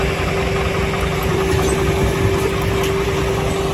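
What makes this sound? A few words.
house tug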